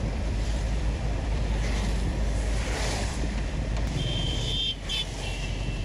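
Steady rumble of a moving vehicle with wind buffeting the microphone. A brief high-pitched tone sounds about four seconds in, with a short lull near the end.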